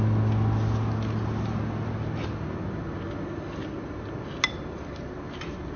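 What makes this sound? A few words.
spoon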